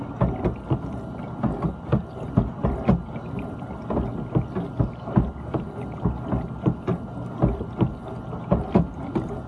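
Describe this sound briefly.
GE dishwasher in its wash phase: water splashing and sloshing inside the tub in uneven bursts over a steady pump hum.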